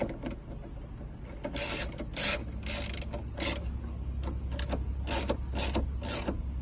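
Socket ratchet wrench clicking in a run of short strokes, about two a second, as the nut on the battery's negative terminal clamp is tightened.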